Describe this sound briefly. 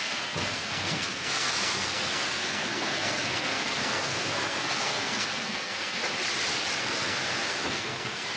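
Wind buffeting the microphone over the rush of open sea around a sailing catamaran under way. The noise is steady and fairly loud.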